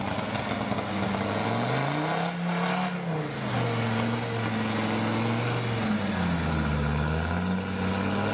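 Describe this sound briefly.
Land Rover Defender 4x4's engine revving up and down again and again as it pushes through deep, rutted mud on a slope.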